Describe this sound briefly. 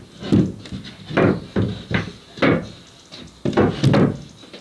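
Wooden bed slats being handled and set down on a wooden bed frame.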